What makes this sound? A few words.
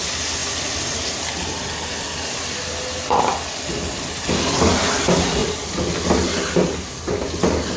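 frying food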